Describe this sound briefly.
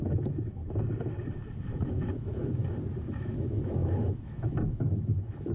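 Wind buffeting the microphone of a camera on a sit-on-top kayak at sea: a loud, gusting low rumble that swells and dips throughout.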